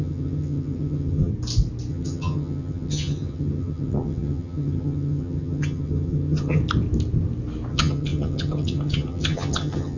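Small blue parrotlet nibbling cooked corn kernels off a fork, its beak making faint sharp clicks and small crunches. There are two louder clicks about one and a half seconds in, and a run of quick clicks in the second half.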